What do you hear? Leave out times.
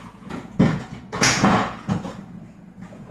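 Handling noise close to the microphone: a string of irregular knocks and rustles.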